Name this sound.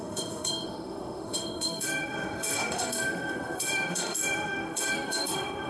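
crossing bell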